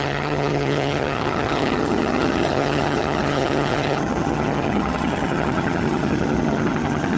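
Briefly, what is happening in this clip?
Firefighting helicopters hovering low over a river while filling slung water buckets: steady rotor and turbine-engine noise.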